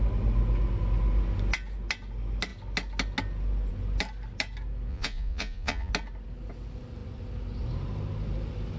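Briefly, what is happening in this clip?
A hammer strikes the steel bearing cap on a truck differential carrier, seating the cap over the crown wheel's carrier bearing.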